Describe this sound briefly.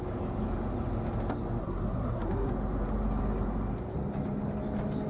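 Diesel engine of an AEC Routemaster coach running under load as the bus pulls away.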